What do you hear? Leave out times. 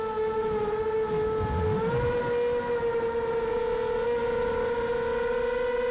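Quadcopter's electric motors and propellers whining steadily, heard from the camera on board.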